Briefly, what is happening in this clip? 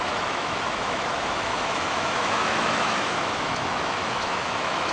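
Steady road traffic noise, with passing vehicles' engines.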